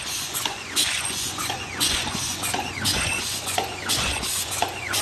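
MG-HC60 double-wall paper cup machine running: rhythmic mechanical clatter with a sharp knock about once a second, short high squeaks from its moving parts, and a steady low hum.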